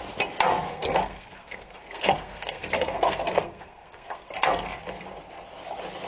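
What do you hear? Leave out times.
Side-wind jack stand on a portable sawmill's frame being cranked by hand, its gear and handle making an uneven run of clicks and scrapes.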